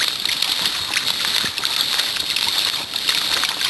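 Small waves lapping and splashing against a kayak hull, with many quick, irregular splats over a steady hiss.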